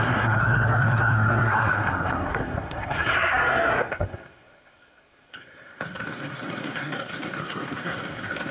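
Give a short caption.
Top-loading washing machine heard from inside its tub.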